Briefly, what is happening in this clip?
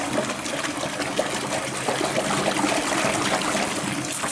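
Tap water pouring in a steady stream into a plastic bucket, splashing over a smartwatch held under the stream.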